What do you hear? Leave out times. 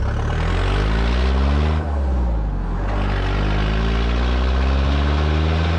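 Nissan Terrano's diesel engine running with a holed exhaust, accelerating with its pitch rising and dropping back several times as it pulls away through the gears.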